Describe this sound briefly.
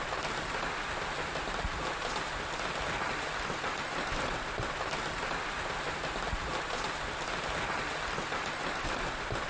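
Steady rain falling on a surface: an even hiss full of fine drop ticks.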